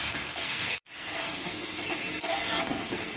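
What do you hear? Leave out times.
Spiced mixed vegetables sizzling in oil in a steel kadai, stirred with a metal spatula that clicks and scrapes against the pan.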